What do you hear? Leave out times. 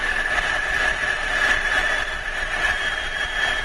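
Steady noise inside an F-16 fighter's cockpit in flight, from the jet engine and the air rushing over the canopy, with a constant high tone and a fainter high whine that drifts up and down in pitch.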